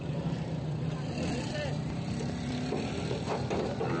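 A low steady engine hum under indistinct voices, with a few sharp knocks near the end as a bull is hauled across a small truck's metal bed toward the tailgate.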